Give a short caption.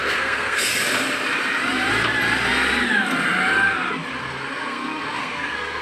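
Wheel loader's diesel engine running and revving under work.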